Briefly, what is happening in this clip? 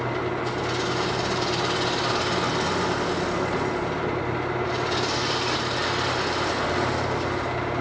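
Wood lathe running with a steady motor hum while a turning gouge cuts a spinning wooden bowl, giving a rushing scrape of wood being cut.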